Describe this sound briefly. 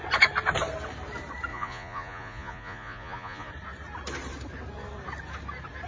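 Gamefowl chickens clucking steadily.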